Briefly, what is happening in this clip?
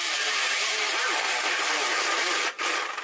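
Doliz BA670 corded drill boring a 35 mm concealed-hinge cup hole with a hinge boring bit into a laminated blockboard cabinet door.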